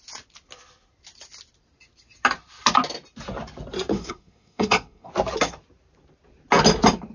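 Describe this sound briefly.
Stanley bullnose plane cutting wood.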